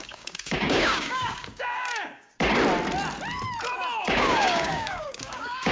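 Film soundtrack of a Western saloon fight: sharp impacts and shots with shouting voices and gliding, whining tones, with sudden loud hits about a third and two-thirds of the way through.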